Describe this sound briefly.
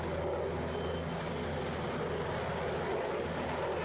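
Jet noise from a Eurofighter Typhoon's twin EJ200 turbofans as it flies a display overhead.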